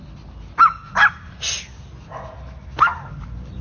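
Small dogs barking: two quick, high-pitched yaps about a second in and a third near the end, with a short hiss between them.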